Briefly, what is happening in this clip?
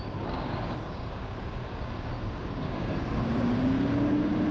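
Diesel tractor-trailer engines pulling away through an intersection.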